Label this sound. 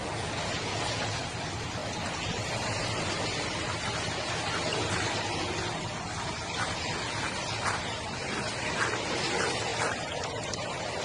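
water splashing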